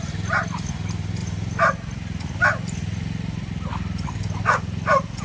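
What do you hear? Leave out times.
A dog barking and yelping in short, sharp single barks, some in quick pairs, about ten in all, over a steady low hum.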